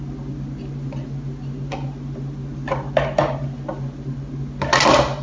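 Thick green smoothie being poured and worked out of a small plastic blender cup into a tall tumbler: a few light taps and knocks, with one louder, short noisy burst about four and a half seconds in, over a steady low hum.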